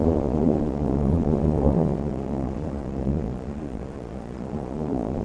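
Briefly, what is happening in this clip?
Wind buffeting the camera's microphone.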